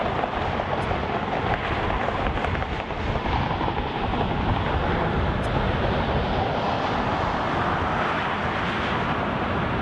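Jet airliner engines running, a steady loud rushing noise with a brief dip a little before the middle.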